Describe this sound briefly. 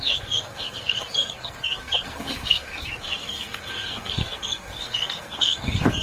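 Muscovy ducklings peeping.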